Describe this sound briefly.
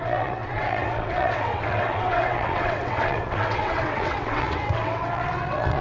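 Indistinct voices over the arena's background sound.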